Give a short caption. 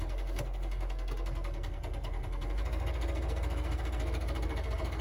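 Humvee's diesel V8 running with a hard knock, heard from inside the cab: rod knock, with the engine showing almost no oil pressure.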